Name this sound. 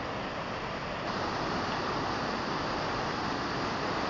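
river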